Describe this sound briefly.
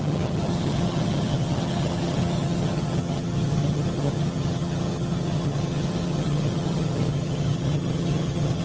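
Cessna 206 single-engine plane heard from inside the cabin: the six-cylinder piston engine and propeller drone steadily.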